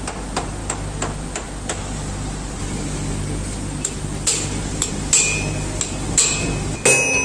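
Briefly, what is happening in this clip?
Blacksmith's hand hammer striking white-hot iron on an anvil while forge-welding a steel insert into an axe blank.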